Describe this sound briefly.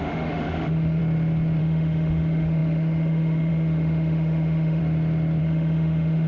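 Suzuki 9.9 hp outboard motor running at full throttle, pushing a Kazanka aluminium boat along with water rushing at the hull; a factory throttle limiter may be holding the revs down.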